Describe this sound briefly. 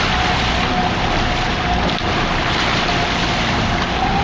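Outboard motor of a coaching launch running steadily.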